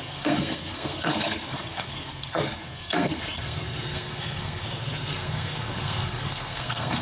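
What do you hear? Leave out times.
Shrimp cooking in a frying pan on a gas stove.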